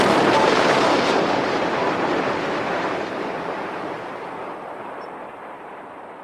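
The rap beat's final hit trailing off as a noisy wash that fades away over about five seconds, growing duller as it dies out.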